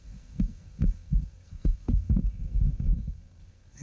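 Microphone handling noise as a hand grips the podium microphone and lifts it out of its stand clip: about a dozen dull low thumps and rumbles over about three seconds.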